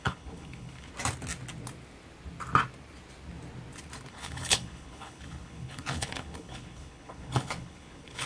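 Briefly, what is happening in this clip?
Short susukkang craft-stick pieces being picked up and pressed one by one onto taped paper: scattered light taps, clicks and paper rustles at irregular intervals.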